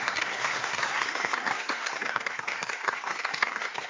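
A film crew applauding at the wrap of a shoot, many hands clapping in a dense patter that gradually thins out and quietens.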